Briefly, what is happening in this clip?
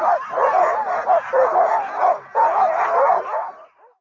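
A pack of Alaskan husky sled dogs in harness barking and yelping, the clamour of a team eager to run.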